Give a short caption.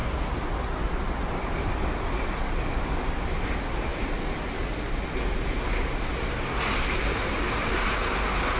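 City road traffic.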